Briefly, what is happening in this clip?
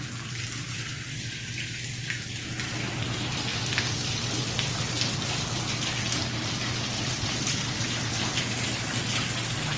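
Floodwater from an overflowing sink upstairs pouring and dripping down through the building.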